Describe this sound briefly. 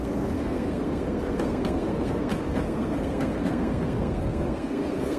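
Steady running noise of a steam-hauled passenger train's carriage heard from on board: a loud rumble with the clickety-clack of wheels over the rails.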